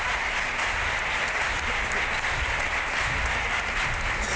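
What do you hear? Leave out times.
Large theatre audience applauding, a dense steady clapping that holds at the same level throughout.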